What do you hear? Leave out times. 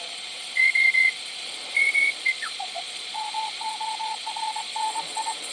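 Homebrew 40-metre regenerative receiver's speaker output while it is tuned across the band.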